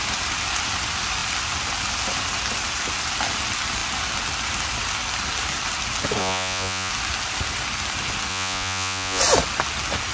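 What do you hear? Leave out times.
Food sizzling in a small frying pan over a wood campfire: a steady frying hiss dotted with small crackles.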